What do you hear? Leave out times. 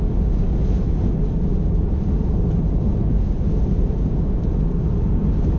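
Steady low rush of gusting crosswind and wet-road noise heard inside a Tesla Model 3's cabin at highway speed.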